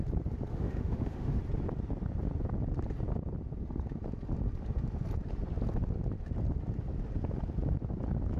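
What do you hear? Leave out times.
Adventure motorcycle riding over a loose dirt and gravel road, with wind buffeting the microphone over the low rumble of the ride and many small knocks and rattles.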